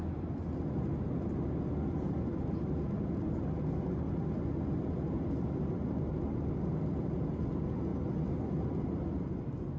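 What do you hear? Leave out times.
Steady, loud drone of a moving vehicle heard from inside.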